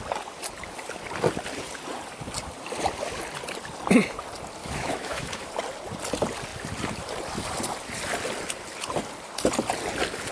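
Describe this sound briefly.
Kayak paddle blades dipping and splashing through the sea water in irregular strokes, with drips and water lapping at the hull.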